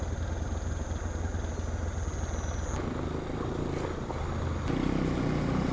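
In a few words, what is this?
motorcycle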